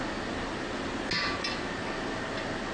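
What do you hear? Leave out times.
Sharp metallic clinks and knocks of a steel bolt and center stand against a motorcycle frame's mounting plates as the bolt is fitted.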